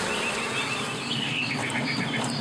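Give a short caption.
Honeybee colony buzzing in a steady hum, with birds singing over it.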